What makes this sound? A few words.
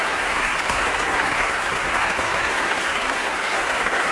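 audience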